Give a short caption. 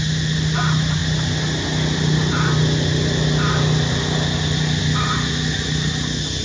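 Steady high-pitched insect drone.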